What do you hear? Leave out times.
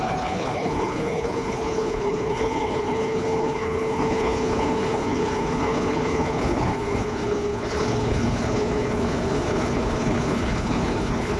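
Sany SYG5230THB 370C-8 concrete boom pump's engine and hydraulics running steadily as the boom unfolds: a continuous hum with whining tones that shift slightly in pitch a few times as the hydraulics take load.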